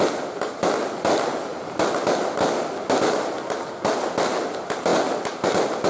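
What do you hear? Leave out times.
Fireworks going off in a continuous barrage.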